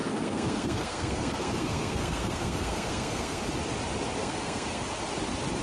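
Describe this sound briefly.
Steady rushing of a mountain waterfall, with wind buffeting the microphone in an irregular low rumble.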